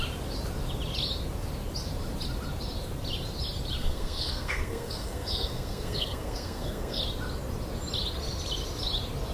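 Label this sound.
cat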